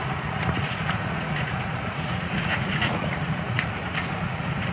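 Motorcycle engine idling steadily, with scattered light clicks and knocks over it.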